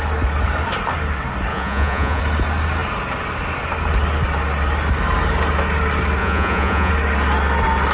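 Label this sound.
truck engine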